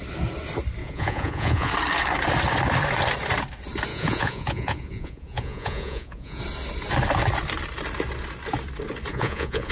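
Close-up eating noises: a man chewing and handling his fast-food meal, heard as irregular soft clicks and crackles in two spells, then sipping a soft drink from a plastic cup near the end.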